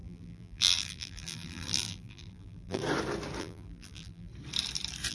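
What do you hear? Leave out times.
Dry cat food poured out in several short bursts, the kibble rattling into a bowl as a portion is measured out by weight.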